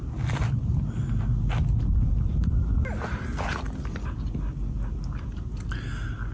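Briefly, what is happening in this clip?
Footsteps scuffing and crunching in loose dry sand, over a low, uneven rumble of wind on the microphone.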